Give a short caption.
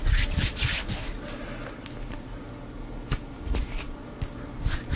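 Close-miked ASMR hand sounds: fingers plucking, flicking and rubbing right at the microphone, making many quick dry clicks and low thuds.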